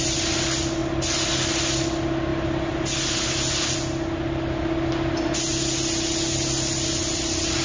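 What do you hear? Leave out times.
Air-powered paint spray gun hissing as base coat is sprayed.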